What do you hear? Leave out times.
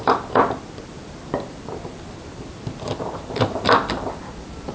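Knife chopping celery stalks on a wooden cutting board: a string of crisp crunching cuts, each ending in a knock of the blade on the board, coming at irregular intervals with short pauses between groups.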